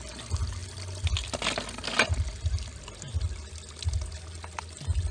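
Water pouring and splashing, with a louder splash about one and a half seconds in, over a run of dull low thuds coming about once a second, often in pairs.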